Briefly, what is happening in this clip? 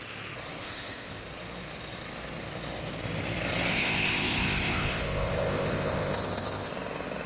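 Loaded sugarcane trucks and other traffic running down a hill road: engines and tyre noise.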